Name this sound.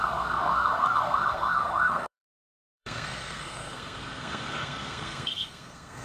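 siren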